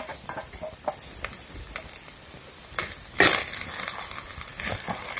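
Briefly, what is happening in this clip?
Metal ladle scooping cooked rice out of an aluminium pot.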